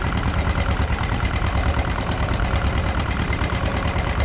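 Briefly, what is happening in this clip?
Fishing boat's engine running steadily with an even knocking beat while the deck capstan winch hauls in a fish-trap line.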